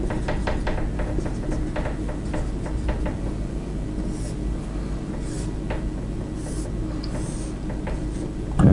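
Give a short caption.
Whiteboard marker drawing on a whiteboard: many short, irregular strokes as lines and symbols are drawn, over a faint steady low hum.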